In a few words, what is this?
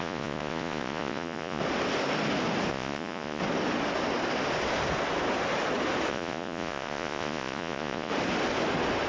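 river water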